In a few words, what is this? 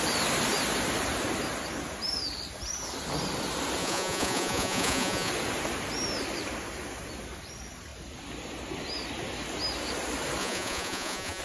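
sea waves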